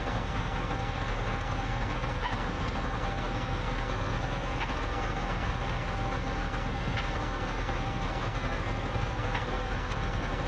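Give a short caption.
A concrete mixer truck and a Putzmeister trailer concrete pump running together while concrete is pumped, a loud, steady machinery din.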